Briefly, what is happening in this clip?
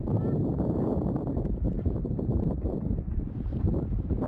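Wind buffeting the microphone in uneven gusts, with faint voices.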